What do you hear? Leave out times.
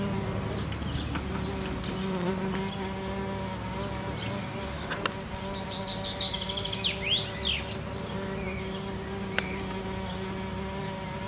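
A steady buzzing hum, insect-like, that wavers slightly in pitch.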